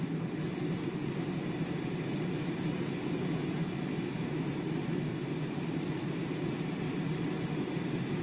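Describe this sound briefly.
Cabin noise inside a Boeing 747 on approach to landing with its flaps extended: a steady low drone of jet engines and rushing air.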